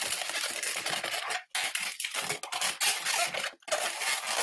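Latex 260 twisting balloon squeaking and rubbing loudly against hands as it is squeezed into bubbles and twisted into a pinch twist, in long stretches with two short pauses.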